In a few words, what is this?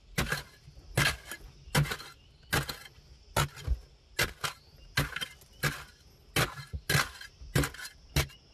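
hoe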